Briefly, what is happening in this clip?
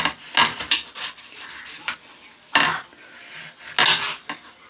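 Kitchen knife slicing a fresh red chilli into pieces on a wooden chopping board: irregular sharp knocks as the blade cuts through the skin and strikes the wood.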